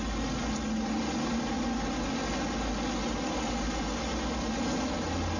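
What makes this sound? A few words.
engine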